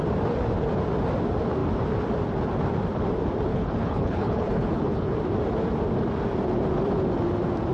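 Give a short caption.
Wind rushing over a bike-mounted action camera's microphone, mixed with tyre roar on asphalt, during a fast road-bike descent at about 30–35 mph.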